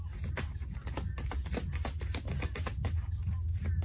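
Cards being handled and laid out on a table: a quick irregular run of small clicks and taps, about three or four a second, over a steady low hum.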